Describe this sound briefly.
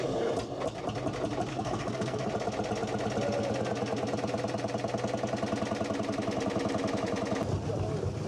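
Lanz Bulldog tractor's single-cylinder two-stroke engine running with a steady beat of exhaust pulses, with voices in the background.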